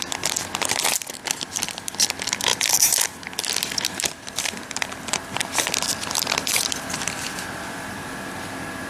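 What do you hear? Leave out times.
Foil booster pack wrapper being torn open and crinkled by hand.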